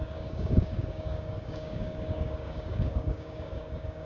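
Wind buffeting the microphone in uneven low gusts, strongest about a second in, over the steady hum of a small motorboat's engine running on the water.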